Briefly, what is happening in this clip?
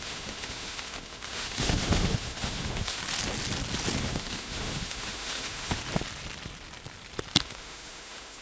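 Wind and rain on a tent.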